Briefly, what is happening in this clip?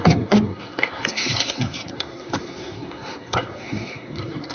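Scattered clicks and knocks from a tape measure being pulled out and handled and from work boots on OSB roof sheathing.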